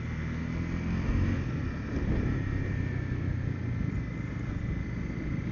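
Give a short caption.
Honda CB300F's single-cylinder engine running as the motorcycle is ridden, its note rising and falling with the throttle.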